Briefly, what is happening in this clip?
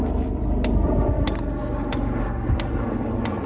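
An engine running steadily.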